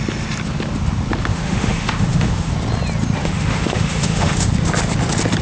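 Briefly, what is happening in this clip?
Hoofbeats of a horse trotting on grass, with faint voices and a steady low rumble underneath.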